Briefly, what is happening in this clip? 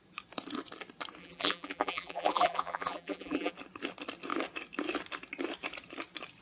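Close-miked chewing of raw shrimp.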